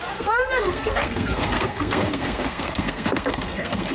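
A domestic pigeon cooing once, a short call that rises and falls, about half a second in. Faint knocks and rustling follow as the cardboard nesting box is handled.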